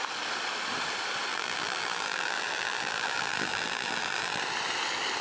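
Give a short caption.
Fountain jets splashing into a stone basin: a steady, unbroken rush of falling water.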